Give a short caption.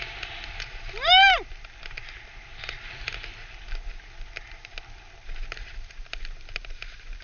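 Skis hissing and scraping through soft, chopped-up snow, with wind buffeting a helmet-mounted microphone.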